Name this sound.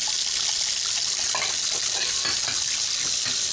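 faucet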